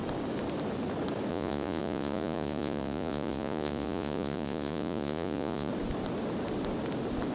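Steady noise of a Cessna light aircraft in flight, its engine and airflow blended into an even hiss, with faint ticks a few times a second.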